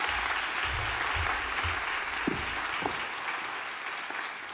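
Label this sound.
applause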